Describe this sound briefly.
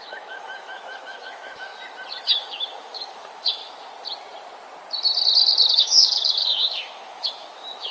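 Songbirds singing.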